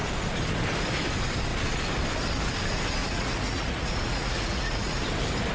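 Continuous loud rumbling and rattling of violent earthquake shaking, with no break or change in level.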